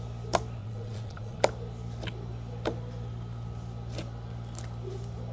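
Fingers pressing and poking a large glossy slime, giving about six sharp clicks and pops at irregular spacing, the loudest about half a second and one and a half seconds in, over a steady low hum.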